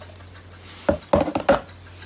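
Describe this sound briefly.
Blu-ray collector's packaging being handled and opened: scattered clicks and knocks of cases and box.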